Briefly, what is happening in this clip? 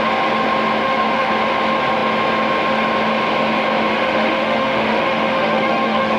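Modern 2080-6 CNC lathe running a facing cycle with its chuck spinning.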